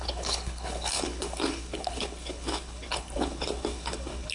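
Biting into and chewing thin, crisply toasted buttered rye bread topped with cheesy tomato pasta: a run of small, irregular crunches. A single sharp click stands out near the end.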